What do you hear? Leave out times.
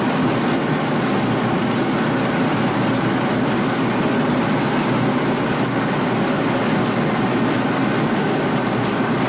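John Deere tractor engine running steadily under load, heard from inside the cab.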